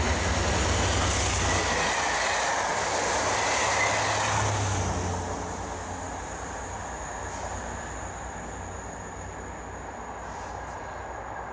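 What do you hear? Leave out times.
A diesel freight locomotive in Colas Rail livery approaches and runs through at speed.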